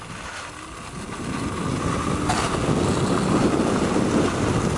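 Home-built electric bike rolling along a gravel path: tyres crunching on loose gravel with wind buffeting the microphone. It grows louder over the first few seconds, then holds steady.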